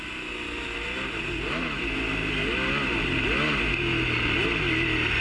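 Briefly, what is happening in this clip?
The 1967 Vollstedt 67B Indy car's Ford engine running, heard from an onboard camera.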